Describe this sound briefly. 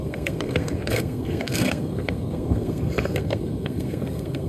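Close handling noise: scattered crackles, clicks and scrapes, with a few short louder rustles.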